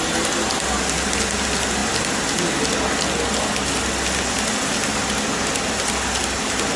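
Artificial-insemination straw printing machine running: a steady noisy hiss over a low hum, with faint, irregular clicks as printed plastic straws drop into the metal collection tray.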